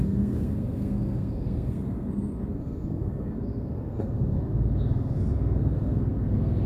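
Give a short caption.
Steady low rumble of a car's engine and tyres, heard from inside the cabin while driving in traffic.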